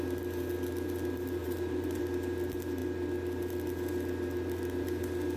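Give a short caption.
Engine-driven welding generator running steadily under the load of stick welding, with the hiss and crackle of the welding arc over the engine.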